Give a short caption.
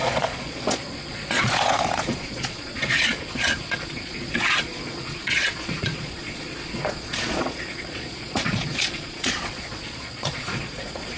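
A mason's trowel clinking and scraping against concrete blocks and cement mortar as blocks are laid.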